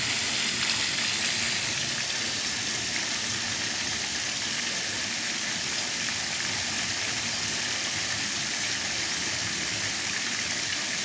Soundscapes > Urban
by the west fountain of Glen Lake in Pitman, New Jersey 2025 05 13-12 27 37
Recorded in mid-May 2025 by the west fountain of Glen Lake in Pitman, New Jersey.
field-recording, suburban